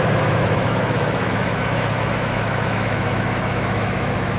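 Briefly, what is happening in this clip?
John Deere tractor's diesel engine running steadily.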